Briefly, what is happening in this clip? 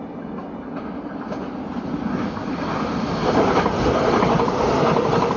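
E233-series electric commuter train passing close by on the track.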